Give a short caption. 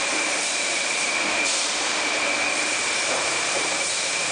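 PET bottle filling-line machinery running: a steady hiss and spray.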